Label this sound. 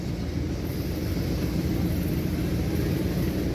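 engine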